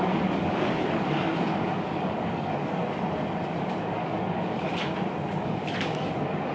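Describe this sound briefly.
Funicular car running on its rails in a tunnel, heard from inside the car as a steady rumble.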